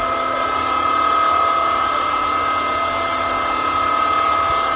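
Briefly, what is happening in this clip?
Hydraulic hose crimping machine running: its electric motor and hydraulic pump give a steady high whine with a constant pitch while the dies close on a hose fitting.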